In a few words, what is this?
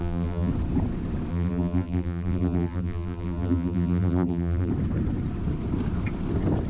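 wind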